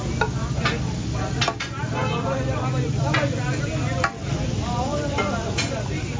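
Chicken and green chillies sizzling on a large flat tawa griddle while a metal spatula scrapes and clinks against it, with several sharp clinks at irregular moments.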